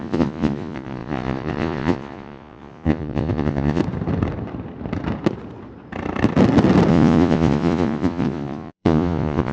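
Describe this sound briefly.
Fireworks display.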